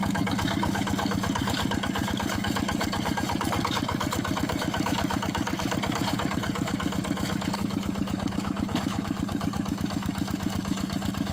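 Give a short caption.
A two-wheel hand tractor's single-cylinder diesel engine chugging steadily as the machine works through deep paddy mud.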